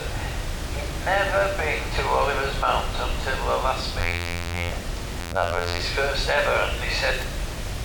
Jacksons Ln, Scarborough, UK - gold cup 2022 ... lightweight practice ...
the steve henshaw gold cup 2022 ... lightweight practice ... dpa 4060s on t-bar on tripod to zoom f6